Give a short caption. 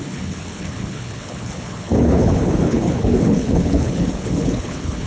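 Heavy rain falling steadily in a thunderstorm. Deep rumbles of thunder swell up several times.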